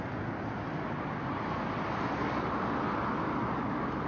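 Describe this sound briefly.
Steady city road traffic noise.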